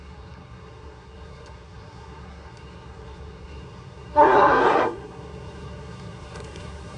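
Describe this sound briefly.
Low rumble of an approaching train, growing slowly louder.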